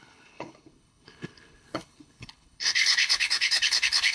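Flat file rasping in quick, even back-and-forth strokes across the cut edge of a small model truck cab, smoothing the edge down after the bed was cut off. The first few seconds are nearly quiet apart from a couple of light handling clicks; the filing starts about three seconds in.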